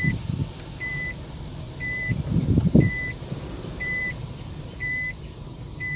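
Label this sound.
car beeper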